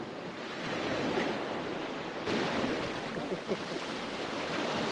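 Small surf waves washing onto a sandy beach and around the hull of a moored wooden boat, a steady hiss of water that turns brighter and slightly louder about halfway through.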